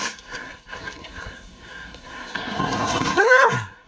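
Mountain bike tyres crunching and rattling over a rocky gravel trail, with scattered clicks. About two and a half seconds in, a louder scraping rush through dirt and a short cry that rises and then falls as the rider crashes.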